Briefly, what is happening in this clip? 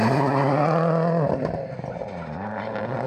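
Ford Focus rally car's engine revving hard through a tarmac corner, its note falling and rising several times with the gear changes as it slows into the turn and accelerates out.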